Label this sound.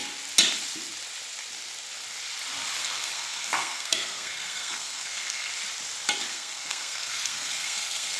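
stir-frying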